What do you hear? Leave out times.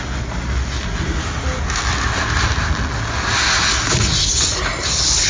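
A styrofoam block being slid over a cardboard box top and through a battery-heated hot wire.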